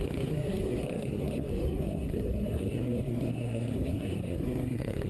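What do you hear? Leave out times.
Dual-sport motorcycle engine running under way, heard from the rider's helmet with wind noise and rattle.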